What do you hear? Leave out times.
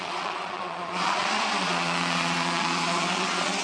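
Race car engines running hard up a hill and passing close by, their pitch climbing through the revs and dropping as each car goes past. There are three separate passes, each cut off abruptly.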